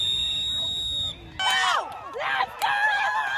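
A single long whistle blast on one steady high note for about a second and a half, most likely a referee's whistle. Then high-pitched shouting and cheering from spectators at the sideline.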